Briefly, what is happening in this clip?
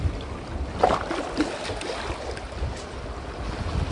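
Sea waves washing and splashing among shoreline rocks, with wind buffeting the microphone.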